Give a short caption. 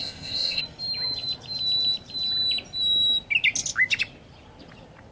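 Nightingale singing in varied phrases separated by short pauses. It opens with a loud series of repeated high whistled notes, and later phrases include dry buzzy rattles and fast runs of repeated notes.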